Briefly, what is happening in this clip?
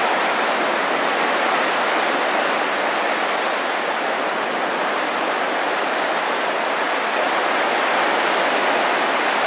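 Ocean surf: a steady, even rushing wash of the sea, with no separate wave breaks standing out.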